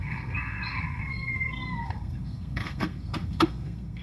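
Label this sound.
rooster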